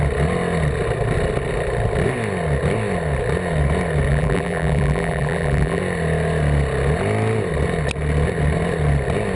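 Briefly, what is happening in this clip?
Dirt bike engine under load on a trail ride, revving up and easing off again and again, its pitch climbing and falling as the rider works the throttle and gears.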